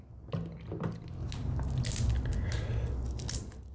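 Close-miked eating of boiled crab: wet chewing and squishing with short sharp clicks and crackles, the loudest about two seconds in and again shortly before the end.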